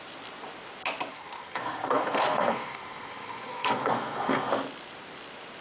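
Sony CDP-C345 five-disc CD changer switching from disc 1 to disc 2. A click about half a second in is followed by two spells of motor whirring and mechanical clatter from the disc-changing mechanism.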